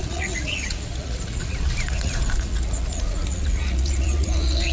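Outdoor riverside ambience: a steady low rumble, getting stronger after about two seconds, with scattered short bird chirps and faint distant voices.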